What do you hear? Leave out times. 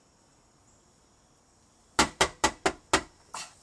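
Knuckles knocking on a front door's glass pane.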